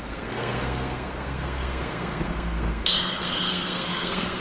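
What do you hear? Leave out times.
Cotton candy machine running with a steady motor hum as its spinner head turns.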